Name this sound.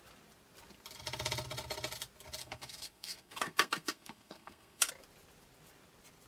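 wooden bars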